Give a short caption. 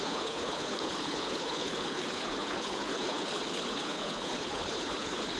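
Shallow, rocky trout stream rushing steadily over stones in a riffle, heard close to the water.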